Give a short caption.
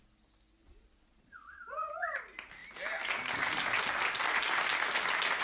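Audience applause, preceded by a short wavering cheer from someone in the crowd.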